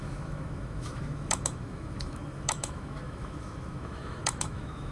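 Computer mouse clicking: a few sharp paired clicks spaced about a second apart, over a low steady background hum.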